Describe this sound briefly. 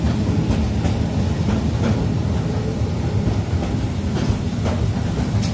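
Freight train of covered hopper wagons rolling past close by: a steady low rumble with a rapid run of sharp wheel clacks over the rail joints.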